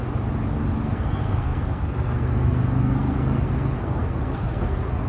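Low hum of motor-vehicle engines, as from passing traffic, swelling about halfway through, with a faint, fast, high ticking in the background.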